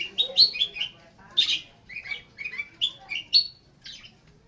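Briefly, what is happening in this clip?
Long-tailed shrike (cendet) singing: a rapid, varied jumble of sharp chips and short whistled notes.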